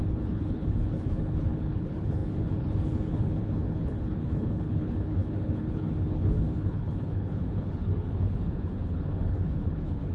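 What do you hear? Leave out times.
Car cabin noise while cruising at motorway speed: a steady rush of tyre, wind and engine noise.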